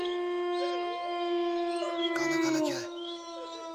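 A dog howling: one long, drawn-out howl held at a nearly level pitch, dipping slightly about three seconds in. A short noisy rustle sounds about two and a half seconds in.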